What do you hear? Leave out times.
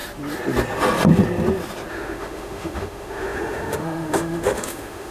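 Light knocks and rubbing from the wooden doll's house being handled.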